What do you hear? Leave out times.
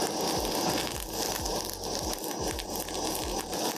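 Handheld butane blowtorch running steadily, its flame hissing with a fast crackle as it is played over seasoned sushi rice.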